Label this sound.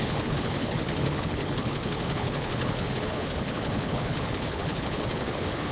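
combine harvester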